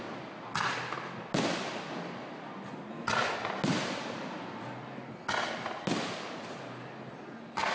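Aerial firework shells bursting overhead: eight sharp bangs coming in pairs about every two seconds, each trailing off in a short fading echo.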